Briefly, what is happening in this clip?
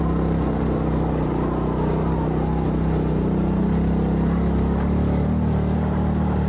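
ATV engine running steadily under way.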